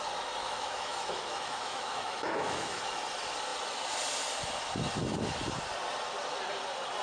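Steam locomotive standing on a turntable with a steady hiss of steam. A single loud metallic clank comes about two seconds in, then a brief burst of hiss, then a few quicker knocks around four and a half seconds in.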